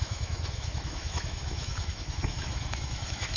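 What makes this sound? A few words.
bird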